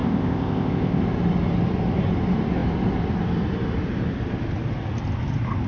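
Steady low rumble of a moving vehicle, easing slightly toward the end and cutting off abruptly just before the end.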